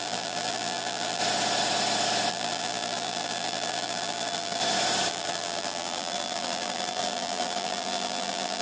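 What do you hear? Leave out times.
Samsung front-loading washing machine running a 1000 RPM rinse cycle without anti-vibration pads under it: a steady mechanical hum with a whine.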